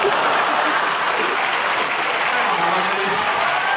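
Large audience applauding steadily in a concert hall.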